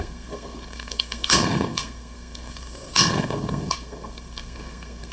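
A long-nosed butane utility lighter clicked twice, about a second and a half apart, each sharp click followed by a brief rush, as it is fired to light a candle.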